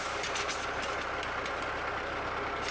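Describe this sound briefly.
An engine idling steadily under short bursts of compressed air from a blow gun being fired into a clogged radiator core.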